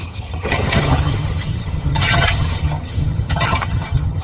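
A spade digging and scraping into a heap of compost and straw, in three strokes about a second and a half apart.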